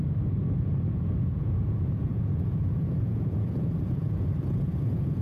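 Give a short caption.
Ducati Hypermotard 698 Mono's single-cylinder engine running under way at track speed, rising in pitch several times as it accelerates. Heavy wind rush buffets the helmet-mounted microphone throughout.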